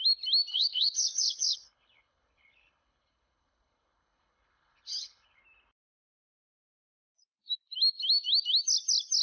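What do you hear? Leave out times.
Double-collared seedeater (coleiro) singing.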